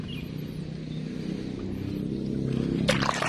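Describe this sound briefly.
Water splashing and sloshing as a muddy plastic toy is swished and rubbed by hand under water.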